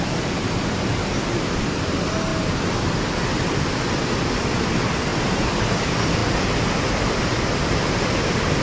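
Steady rushing of a small waterfall and a mountain stream pouring over rocks.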